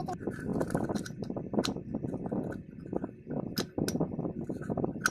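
A steel open-ended spanner clinking and knocking against the nut and metal shaft of an old Usha ceiling fan as it is fitted on, with a handful of sharp, irregular clicks over a low handling rustle.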